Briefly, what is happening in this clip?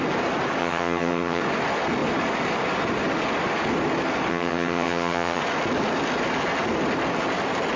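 Massed firecrackers and fireworks going off all across the city at once, blending into a steady, dense crackling din in which no single bang stands out.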